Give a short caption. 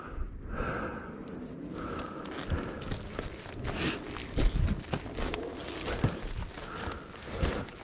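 Footsteps of a rider in riding boots walking down a rocky, rooty forest trail, with heavy breathing close to the helmet microphone. Near the two-thirds mark there is one louder rush of breath or noise.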